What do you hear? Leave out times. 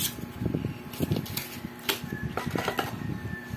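Exploding Kittens playing cards handled and leafed through close to the microphone: soft, irregular rustling and sliding of card against card, with a few sharp card clicks, over a faint steady hum.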